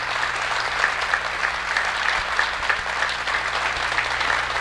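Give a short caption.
Theatre audience applauding, breaking out all at once and keeping up steadily.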